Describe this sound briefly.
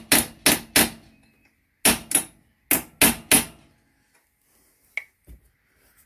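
Hammer blows driving a new steering head bearing race into a BMW F800GS's steering head, struck through an old bearing race used as a driver.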